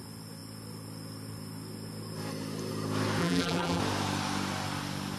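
A motor engine running steadily with a low hum, growing louder about halfway through and then easing off a little.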